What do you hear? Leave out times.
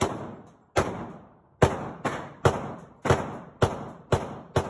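About a dozen single gunshots with an echoing tail after each.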